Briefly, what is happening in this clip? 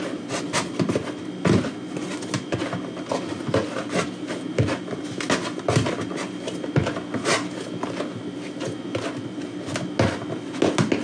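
Hands kneading flour dough in a plastic tub: irregular soft knocks, slaps and rubbing as the dough is pressed and turned.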